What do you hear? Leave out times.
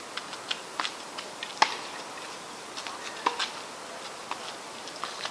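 Tennis on an outdoor hard court heard from a distance: scattered sharp pocks and ticks of the ball off rackets and the court.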